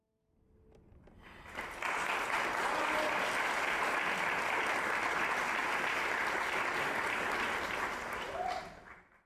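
Audience applauding: clapping starts about half a second in, builds quickly to a steady ovation, then fades out and stops shortly before the end.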